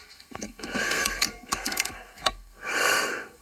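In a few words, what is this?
air rifle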